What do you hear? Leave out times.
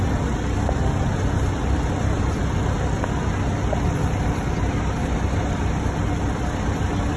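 Steady low rumble of vehicle engines and street traffic, unbroken for the whole stretch, with a faint steady hum.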